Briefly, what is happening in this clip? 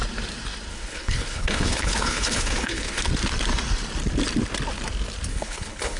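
Yeti SB6c full-suspension mountain bike descending rough forest singletrack at speed, heard from a chest-mounted camera: a steady rush and rumble of wind and tyres on dirt, with frequent sharp clicks and knocks as the bike rattles over rocks and roots.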